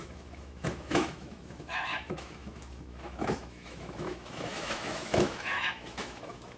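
Paper and cardboard packaging rustling and crinkling as items are pulled out of a box, with two short squawks from a sun conure, one about two seconds in and one about five and a half seconds in.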